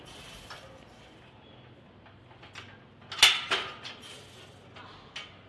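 Metal clanks and clinks from a heavily loaded barbell's plates during a heavy squat. The loudest comes as a pair about three seconds in, and there are lighter clinks before and after.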